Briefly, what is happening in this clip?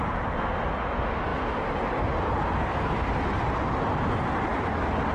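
Jet engines of a British Airways Airbus A350 under thrust as it rolls away down the runway.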